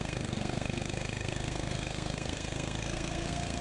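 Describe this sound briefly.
Phatmoto Rover's 79cc four-stroke single-cylinder engine running steadily while the bike is ridden.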